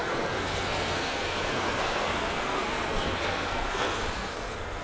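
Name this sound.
wind and surf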